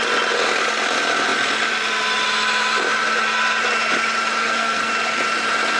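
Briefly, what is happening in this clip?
Electric hand mixer running steadily, its twin metal beaters whipping ice-cream batter in a plastic bowl as the batter starts to fluff up.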